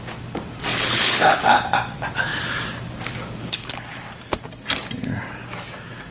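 Plastic wrapping crinkling, loudest about a second in, then a few sharp clicks and light clinks as the plastic-wrapped bass saxophone in its case is handled, over a low steady hum.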